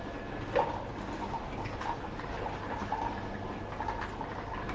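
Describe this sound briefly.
iCub humanoid robot walking: a steady low hum and faint whining tones from its joint motors, with scattered light clicks and knocks from its footfalls and joints.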